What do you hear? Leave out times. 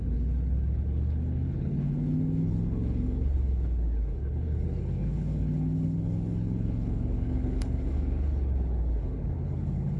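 5.3-litre iron-block LS V8 swapped into a Ford Mustang, driving away through the gears of its manual gearbox.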